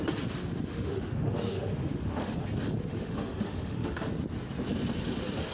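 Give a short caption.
Passenger express train running steadily, heard from the side of a moving coach: a continuous rumble of steel wheels on the rails, with scattered short clicks and knocks as the wheels run over the track.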